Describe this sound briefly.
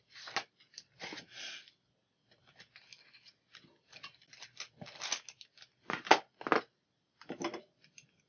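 Plastic-packaged craft supplies being handled and set down on a table.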